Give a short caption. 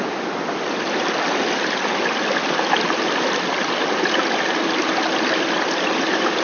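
Small woodland creek running shallow over rocks.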